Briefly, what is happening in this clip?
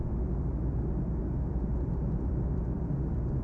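Steady rumble of an Airbus A330-200's engines and airflow, heard from inside the passenger cabin.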